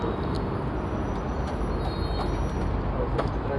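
Steady city street traffic rumble, with faint high thin whistling tones coming and going in the middle.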